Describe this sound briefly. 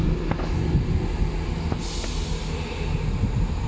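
Chiltern Railways Class 168 diesel multiple unit pulling away from the platform.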